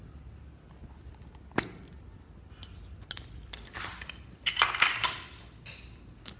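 Clear blue slime squeezed and stretched by hand, giving sticky crackles and little pops, with a dense crackle about four and a half seconds in as the loudest part. A single sharp click comes about one and a half seconds in.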